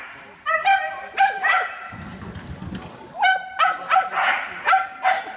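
A dog barking in rapid, high-pitched yips: one quick string of barks, a pause of about a second and a half, then another string.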